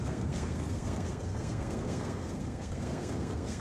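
Wood-fired steam locomotive running slowly, heard from aboard: a steady rumble and rattle of the running gear on the rails, with a faint regular beat about twice a second.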